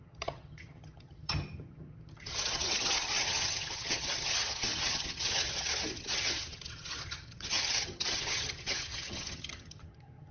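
Thin plastic piping bag crinkling as it is handled and opened out, a dense crackle lasting about seven seconds, preceded by a single sharp click about one and a half seconds in.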